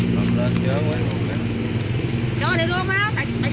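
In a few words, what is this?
engine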